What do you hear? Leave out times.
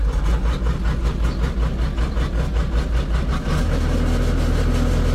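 Heavy diesel engine running.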